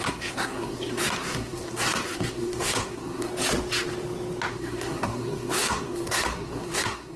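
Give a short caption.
Knife chopping eggplant on a chopping board.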